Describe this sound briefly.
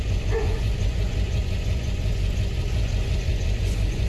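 A vehicle engine idling steadily, most likely the tow vehicle hitched to the camper.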